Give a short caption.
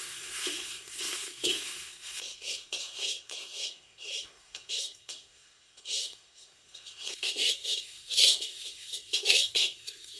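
A spoon or spatula stirring and scraping in a metal pan, with repeated short scrapes and clinks, as masala is dry-roasted.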